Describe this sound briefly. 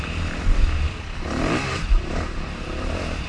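Dirt bike engine revving up and down again and again while ridden over a rough off-road track. A heavy low rumble of wind on the helmet-mounted microphone runs under it, with scattered knocks and clatter from the bumps.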